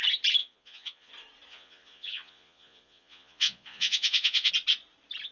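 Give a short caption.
Cattle mooing.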